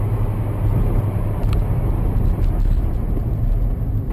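Steady low drone of engine and tyre noise inside a moving car's cabin, as heard by a dashcam, with a faint click about one and a half seconds in.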